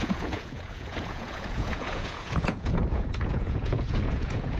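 Wind rumbling on the microphone aboard a small fishing boat, with water noise along the hull. There is a sharp knock about two and a half seconds in.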